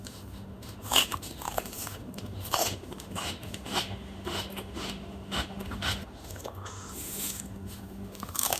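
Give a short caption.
Close-miked eating: chewing fried quail and crunching through its small bones, with irregular sharp crunches, some louder than the rest.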